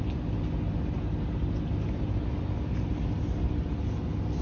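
Steady low mechanical rumble with a constant hum, unchanging throughout, like a motor or generator running.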